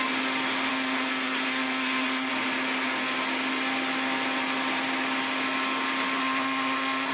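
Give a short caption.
Preethi Blue Leaf MG 139 mixer grinder's motor running at speed with the juicer jar fitted, blending fruit with water into juice.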